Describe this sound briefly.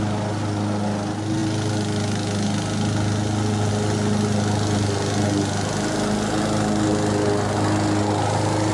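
Honda HR194 walk-behind mower's engine running steadily as the mower is pushed through grass.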